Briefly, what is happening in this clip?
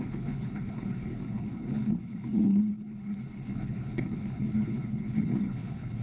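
Nissan GQ Patrol's 4.2-litre six-cylinder diesel engine running steadily, heard from beneath the chassis, with water sloshing and splashing around the tyres as the truck drives through a shallow crossing.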